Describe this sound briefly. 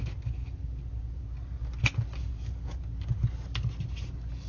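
A small square sheet of origami paper being folded and creased by hand.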